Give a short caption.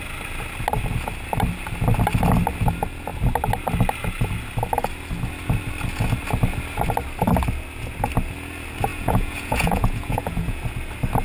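Adventure motorcycle engine running at low speed up a rough dirt trail, with frequent irregular knocks and rattles as the bike and helmet camera jolt over ruts and rocks.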